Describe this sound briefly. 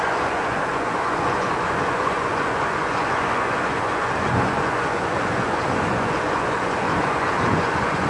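Steady running noise of a train hauled by the preserved Class 52 'Western' diesel-hydraulic D1010, heard from an open carriage window as it comes slowly into a station.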